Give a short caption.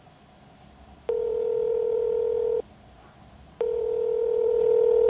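Telephone ringback tone heard through a phone held to the ear.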